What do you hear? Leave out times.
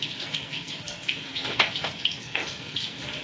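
French fries deep-frying in oil in a pan, sizzling and crackling steadily.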